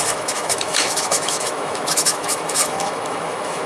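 Felt-tip marker writing on paper: a run of short scratchy strokes in two clusters, the sharpest one about a second in.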